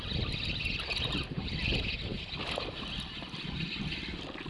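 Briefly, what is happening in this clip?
Wind buffeting the microphone while a spinning reel is wound to retrieve the line.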